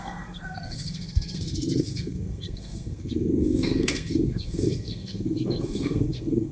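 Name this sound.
rooster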